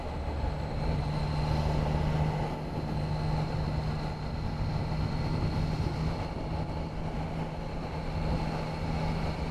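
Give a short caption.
Triumph Trident 660 three-cylinder engine running under way, with wind rushing over the helmet microphone.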